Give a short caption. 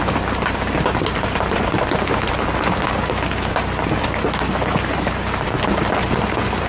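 Steady rain-like pattering: a dense, irregular crackle of drops or ticks over an even hiss, with no bird calls.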